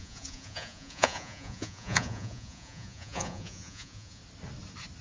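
Scattered sharp clicks and taps, about five of them, from a kitchen knife and vegetables being handled while a tomato is cut in the hand.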